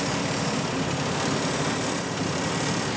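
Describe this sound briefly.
Diesel engine of a grain semi truck running steadily while the truck backs up, heard from inside the cab.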